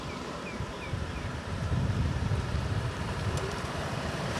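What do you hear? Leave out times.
Motor scooters riding past one after another in a steady stream, their small engines running.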